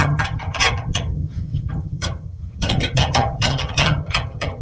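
Socket ratchet clicking in quick, irregular strokes, several a second, loosening the bolts that hold a tractor canopy on.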